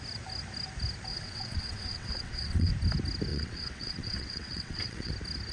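An insect chirping steadily in a high pitch, about four chirps a second. A low rumble swells briefly about three seconds in and is the loudest thing.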